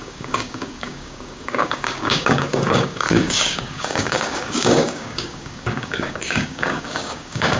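Handling noise of a petal being fitted onto a decorative windmill's hub: light rustling and crinkling of the flexible petal with many small clicks and taps, one sharper click a little past halfway.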